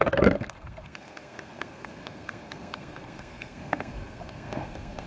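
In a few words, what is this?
water splashing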